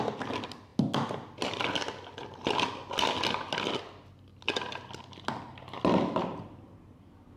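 Ice cubes being picked out of a plastic bowl and dropped one by one into a food chopper's clear jar onto ground mackerel, a series of about ten knocks and clicks that stops near the end.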